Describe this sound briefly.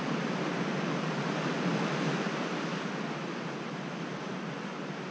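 Ocean surf washing against the sea cliffs.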